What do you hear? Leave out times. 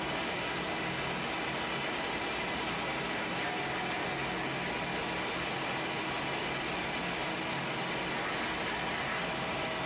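Giddings & Lewis CNC vertical turning lathe running with its table turning empty: a steady machine hum, with a higher tone that comes and goes.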